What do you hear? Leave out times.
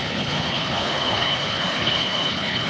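Boeing 747 on final approach passing low overhead, its four turbofan engines giving a steady rush of jet noise with a high whine that slowly falls in pitch as the airliner moves away.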